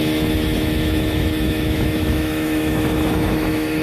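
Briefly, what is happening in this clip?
Johnson 15 hp outboard motor running steadily at cruising speed, pushing the boat along, with the wash of the wake beneath. It is a test run of the motor with a newly fitted water pump.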